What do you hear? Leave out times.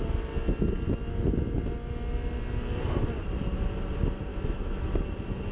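Mazda MX-5 race car's four-cylinder engine heard from the onboard camera.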